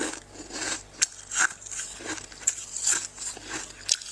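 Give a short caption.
Thick freezer frost crunching in a quick, irregular run of sharp crunches.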